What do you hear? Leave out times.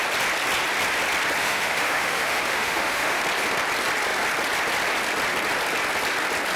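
Audience applauding: a loud burst of clapping that starts at once and holds steady.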